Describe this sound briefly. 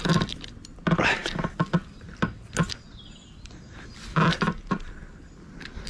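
Irregular knocks, rustles and splashes as an angler in a float tube plays a hooked fish on a hard-bent rod.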